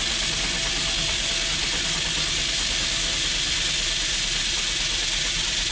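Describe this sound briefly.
McLaren steam road locomotive running under load on a belt-driven dynamometer, with a loud, steady hiss of steam over its low running noise.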